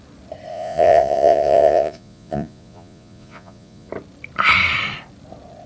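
A person drinking water noisily, with loud throaty gulping sounds lasting about a second, a short click, a breathy gasp about four and a half seconds in, and another gulp near the end.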